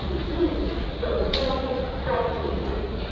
Tainan Station, East Dist., Tainan City - Station Message Broadcast
At the station platform, Station Message Broadcast